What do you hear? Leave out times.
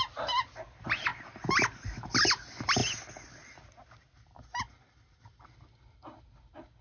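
A dog playing with a plush squeaky toy: bursts of toy squeaks and scuffling come in clusters, with quick panting in between.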